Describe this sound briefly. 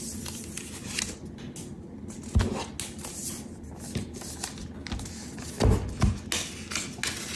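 Hands handling an iPad's cardboard and paper packaging: scattered light knocks as the box parts are set down.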